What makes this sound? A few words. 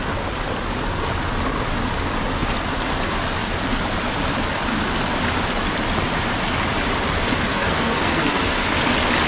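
stream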